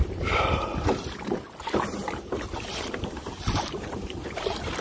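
Water sloshing around a kayak on the sea, with wind rumbling on the microphone and scattered short knocks throughout.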